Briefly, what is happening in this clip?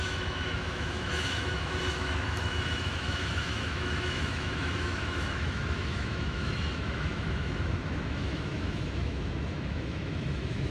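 Norfolk Southern manifest freight train going by at speed: a steady, heavy rumble of diesel locomotives and rolling freight cars.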